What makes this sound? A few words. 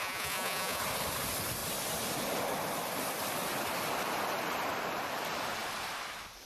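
waves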